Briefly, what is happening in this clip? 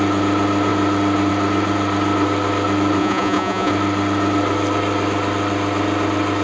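A couple of light clicks.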